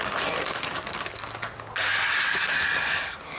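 Clear plastic toy bags crinkling and rustling as they are handled and lifted: a run of small crackles, then a steadier rustle for about a second and a half midway.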